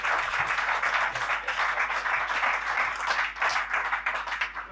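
An audience applauding, the clapping thinning and dying away near the end.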